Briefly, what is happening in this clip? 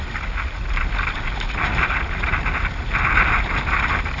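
Double-bladed kayak paddles dipping and splashing as a tandem kayak is paddled along, over a steady low rumble of wind on the microphone.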